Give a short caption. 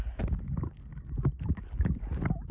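Splashing and muffled underwater sloshing, with knocks, from a phone in a bag as it dips in and out of the water.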